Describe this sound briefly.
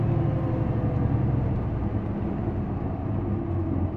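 Onboard an Isuzu Erga PJ-LV234L1 city bus with its six-cylinder diesel.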